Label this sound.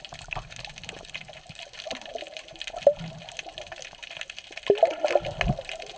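water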